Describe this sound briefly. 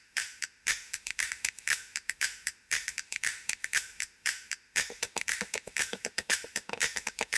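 Soundtrack of ticking, clock-like percussion.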